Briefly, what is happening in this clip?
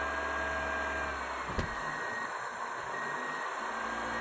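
Steady motor-like drone with tones that hold and glide in pitch, like a machine engine running.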